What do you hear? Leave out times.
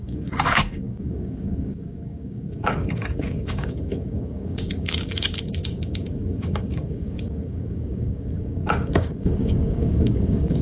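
Hands handling tiny plastic and paper miniatures: scattered sharp clicks and taps as pieces are picked up, set down and slid into a miniature drawer.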